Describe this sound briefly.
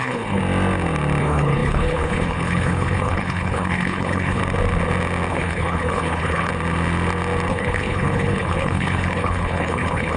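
Race motorcycle engine, heard from onboard.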